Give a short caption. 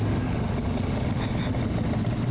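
Kawasaki Ninja RR 150 two-stroke single-cylinder motorcycle engine running loudly at a steady, even pitch.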